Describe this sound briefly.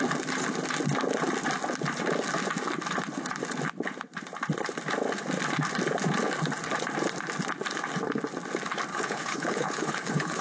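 Underwater crackling of small rocks rolling and clicking across the sea floor as the current and tide move them: a steady, dense patter of tiny ticks, heard through a waterproof camera housing.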